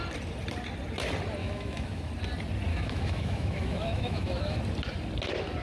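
Inline skate wheels rolling over stone paving with a steady low rumble, and a few sharp clicks and knocks, the loudest at the start and near the end.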